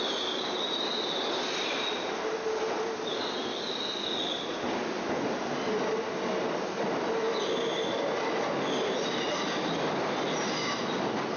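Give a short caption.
New York City subway train running through a tunnel, heard from inside the car: a steady loud rumble of wheels on rail.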